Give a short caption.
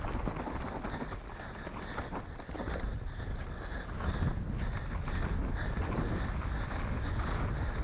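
Wind buffeting the microphone over the tyre noise and clattering of an enduro mountain bike descending a trail at speed.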